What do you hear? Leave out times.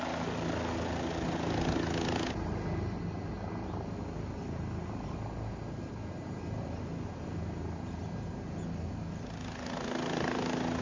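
Helicopter running close by, its main rotor and engine giving a loud, steady drone. The sound shifts abruptly a few times between edited shots.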